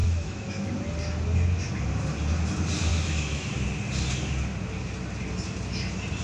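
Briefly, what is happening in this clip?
Cabin sound aboard a Volvo B7RLE bus, its rear-mounted six-cylinder diesel running with a low drone as the bus drives.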